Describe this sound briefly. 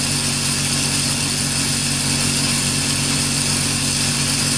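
Electric discharge crackling at an electrode tip in salted water: a steady sizzling buzz over a low hum.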